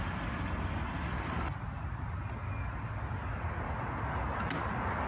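Steady outdoor background of low rumble and hiss, which shifts slightly about one and a half seconds in, with one sharp click about four and a half seconds in.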